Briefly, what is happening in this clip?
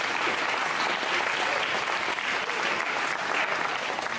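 Audience applauding.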